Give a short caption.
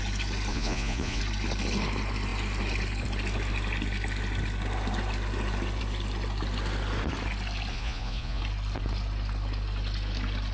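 Koi pond water trickling and splashing steadily, over a steady low hum. Three brief clicks cut in.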